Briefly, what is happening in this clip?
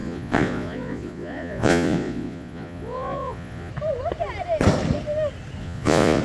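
Consumer fireworks going off overhead: about a dozen sharp bangs at irregular intervals, each a crack of a burst.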